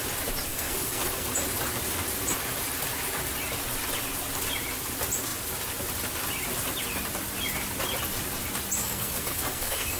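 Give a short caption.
Steady rain falling, with birds calling over it: low, drawn-out cooing calls and short high chirps.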